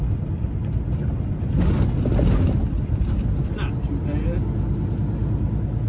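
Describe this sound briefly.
Semi-truck diesel engine drone heard from inside the cab while driving, with the low engine note changing a couple of times along the way.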